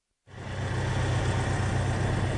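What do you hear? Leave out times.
A steady engine hum with outdoor background noise.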